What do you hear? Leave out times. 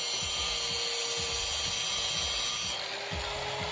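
Corded angle grinder running continuously with its disc worked against the inside of a cast-iron brake drum. The grinding goes harsh and loud.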